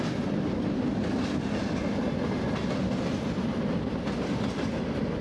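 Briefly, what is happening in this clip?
Covered hopper cars rolling across a steel girder bridge, wheels clattering over the rail joints.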